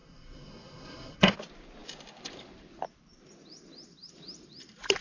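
A sharp knock about one and a half seconds in and a smaller one a couple of seconds later, then a bird calling with a quick string of short rising chirps, about six a second. Near the end a fast run of clattering and splashing starts.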